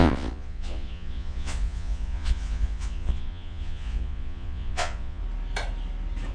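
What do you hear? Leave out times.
Scattered wooden knocks and clicks over a steady low hum.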